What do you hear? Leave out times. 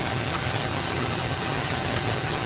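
Muratec MD200G CNC turning center machining: the spindle spins a metal workpiece while a turret insert tool cuts it, giving a steady machine noise with a constant whine.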